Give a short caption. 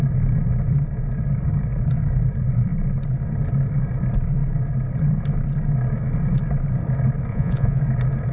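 Roller-ski wheels rolling fast on asphalt, a steady low rumble close to the microphone.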